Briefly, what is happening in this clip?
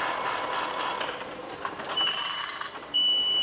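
Subway ticket machine whirring as its note mechanism counts out and dispenses change banknotes.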